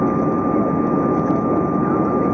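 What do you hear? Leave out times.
Airbus A320 cabin noise during the climb after takeoff: a steady roar of the engines and airflow, with a steady high whine over it, heard inside the cabin by a window over the wing.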